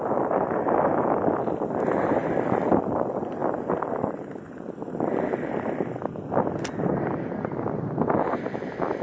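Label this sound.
wind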